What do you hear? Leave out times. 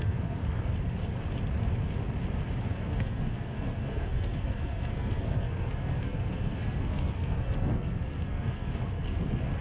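Steady wind noise on the microphone of a bicycle moving at about 16 mph, a constant low rushing, mixed with the tyres rolling on coarse asphalt.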